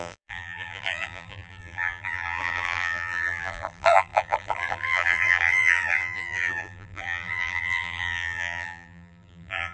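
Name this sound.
rooster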